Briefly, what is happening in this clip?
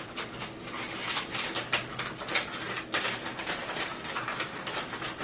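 Paper and plastic mail packaging crinkling and rustling as it is torn and pulled open by hand, in quick irregular crackles.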